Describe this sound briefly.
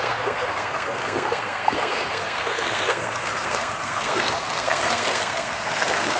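Small forest creek flowing with a steady rushing, with a few faint crackles of footsteps in the leaf litter.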